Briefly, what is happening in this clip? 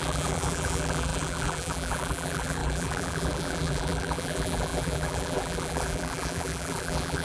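Freight train of open wagons rolling past close by: a steady rumble of steel wheels on rail.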